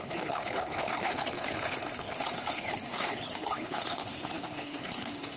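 Small kick scooter's wheels rolling over asphalt, with a running rattle of clicks that is loudest in the first half and fades as the scooter moves away.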